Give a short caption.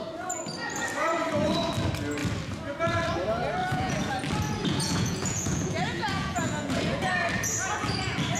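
A basketball bouncing on a gym floor, echoing in a large hall, amid the overlapping shouts and chatter of players and spectators.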